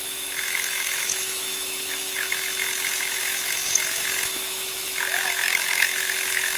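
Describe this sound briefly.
Milling machine spindle running with a steady hum while its cutter mills an aluminium engine mount.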